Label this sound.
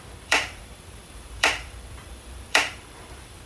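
fence energizer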